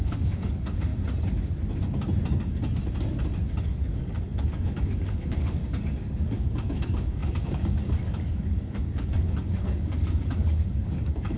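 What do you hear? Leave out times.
Freight train of open-top gondola cars rolling past: a steady low rumble of steel wheels on the rails with scattered clicks as the wheels cross the rail joints.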